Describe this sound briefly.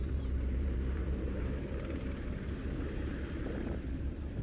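Multirotor drone's propellers humming steadily, the low tones swelling and easing as the throttle shifts.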